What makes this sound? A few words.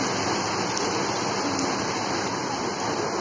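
rain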